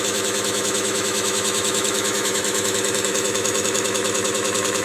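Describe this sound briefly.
A small machine running with a steady hum and a fast, even pulsing.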